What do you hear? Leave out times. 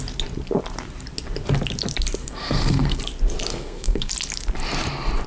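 Close-miked mouth sounds of eating saucy pasta noodles.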